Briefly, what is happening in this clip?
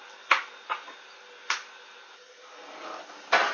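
Scattered light knocks and clicks of kitchen things being handled, over a faint steady hum.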